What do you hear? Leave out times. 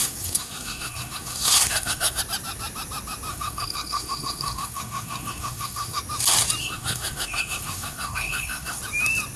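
Dry grass crackling and rustling as a lesser coucal shifts at its nest and leaves.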